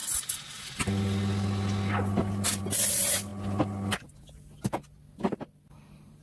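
Espresso machine steam wand hissing with crackles as milk is steamed in a stainless pitcher, stopping about a second in. The machine's pump then hums steadily for about three seconds, and a few sharp clinks of cup and pitcher follow.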